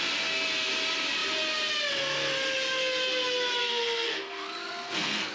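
Steel shovels scraping and dragging through sand and gravel being hand-mixed for concrete: a long, harsh rasp with a faint, slowly falling squeal. It breaks off just before four and a half seconds in, and a shorter scrape follows about half a second later.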